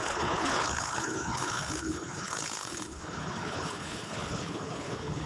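Cordless impact wrench hammering as it runs the nut onto a scooter's CVT clutch housing.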